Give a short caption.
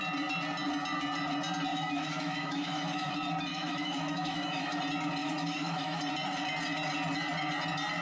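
Many cowbells on a herd of cattle clanging together without a break, a dense overlapping jangle of many different pitches as the animals walk.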